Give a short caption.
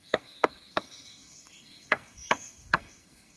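Tool blows striking timber.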